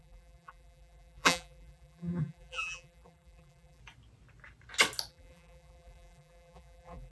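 Two sharp lip smacks of a kiss, about three and a half seconds apart, with a brief low hum between them.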